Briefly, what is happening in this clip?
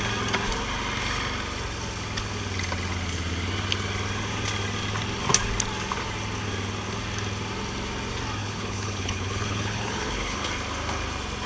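ATV engine running while the machine is ridden, its pitch changing with the throttle, with a few knocks and rattles over rough ground.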